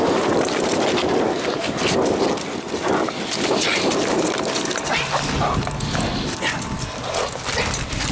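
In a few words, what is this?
dog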